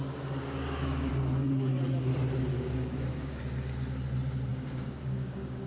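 Engine running steadily, loud and close, with a constant low hum and a rough noise over it.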